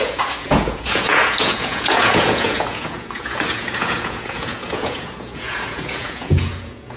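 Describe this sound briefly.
Beagle puppy barking and yipping in several short bursts, with quieter stretches between them.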